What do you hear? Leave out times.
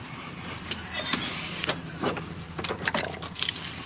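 A run of metallic clinks, knocks and rattles from hands rummaging in a metal tool chest and handling a motorcycle key on its ring, with a couple of brief ringing clinks. A steady low hum runs underneath.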